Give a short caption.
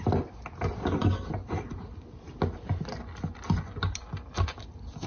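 Irregular light clicks and taps of an Allen key and small metal parts being handled while a small bolt is unscrewed on a Suntour Cyclone Mark II rear derailleur.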